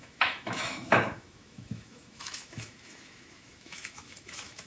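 A glazed ceramic plate set down on a wooden table: a few light knocks in the first second, followed by faint scattered handling noises.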